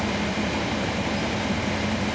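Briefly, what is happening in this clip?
Cummins ISL9 diesel engine of a 2012 NABI 40-SFW transit bus running steadily.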